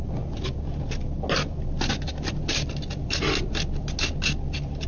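Small clicks and scrapes of a screwdriver turning a terminal screw and a copper wire being worked into a plastic switch-board terminal, coming in a quick irregular run.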